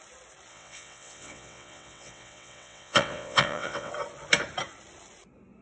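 Cookware clatter as pieces of fried tilapia are set into a pan of simmering spinach broth: a few sharp clinks and knocks of a plate or utensil against the pan, about two and a half seconds in.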